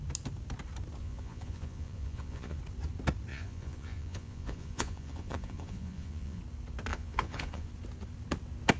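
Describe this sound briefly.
Plastic dash trim panels of a 2009 Cadillac Escalade being refitted by hand.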